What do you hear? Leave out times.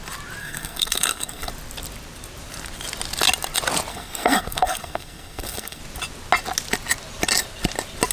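Knife blade working a whole fish on a wooden chopping block.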